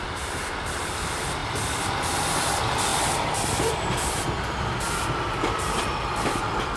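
Two-car Class 150 Sprinter diesel multiple unit moving out past the platform: a steady rumble and hiss that swells to a peak about halfway through, with a few sharp clicks in the second half.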